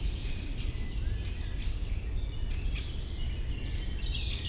Montigny-le-Tilleul, Belgique - Birds in the forest
Lot of juvenile Great Tit, anxious Great Spotted Woodpecker (tip... tip... tip...), Common Chaffinch.
3 June 2018, 08:30